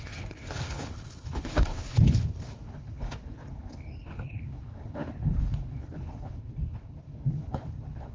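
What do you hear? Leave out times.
Clear plastic shrink-wrap being torn and crinkled off a cardboard trading-card box, with scattered clicks and taps as the box is handled.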